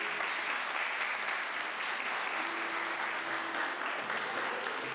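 An audience applauding: many hands clapping at once in a dense, steady patter.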